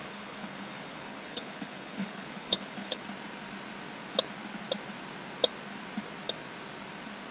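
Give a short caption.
Computer mouse clicks, faint and irregular, against near silence.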